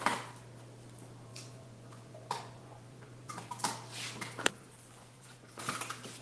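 Dalmatian chewing on a chew stick, with scattered soft clicks, scuffs and rustles as the dogs move about on a dog bed.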